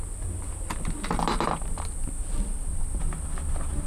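A few soft clicks and taps of small makeup items being handled, with a brief cluster of them about a second in, over a steady low hum and hiss.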